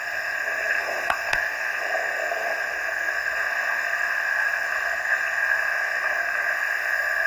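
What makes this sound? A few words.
beach ambience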